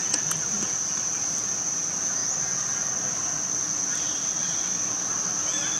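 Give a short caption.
Insects droning steadily at one high pitch.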